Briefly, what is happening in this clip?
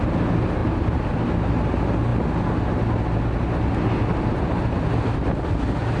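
A small passenger ferry's engines running steadily at cruising speed, a constant low drone, over the rushing of its propeller wake and the wind across the deck.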